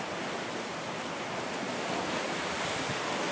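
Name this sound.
ocean waves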